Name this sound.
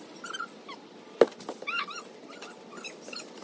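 soccer ball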